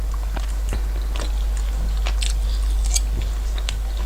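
A person chewing a mouthful of food with the lips closed, close to a clip-on microphone, with scattered soft wet mouth clicks.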